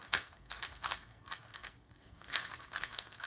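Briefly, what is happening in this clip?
A 3x3 puzzle cube's plastic layers being turned fast by hand in a speedsolve, giving quick runs of clicks and rattles with short pauses between them.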